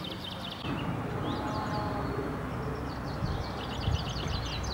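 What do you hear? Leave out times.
Many small birds singing and chirping in the surrounding trees.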